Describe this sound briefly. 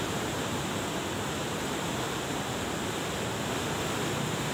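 Steady rushing of a swollen, muddy river in flood after heavy rain, one continuous even noise of fast-moving water.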